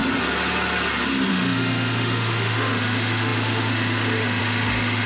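Jeep Wrangler JK's 3.6-litre Pentastar V6 idling just after starting, heard from beneath the front axle while the front wheels are steered; the engine note shifts about one and a half seconds in.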